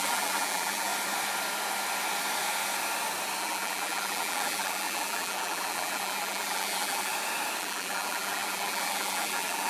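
Vidal Sassoon handheld hair dryer running steadily at close range over a bare phone circuit board, drying out the last moisture from a water-damaged board. An even rush of air with a thin steady whine over it.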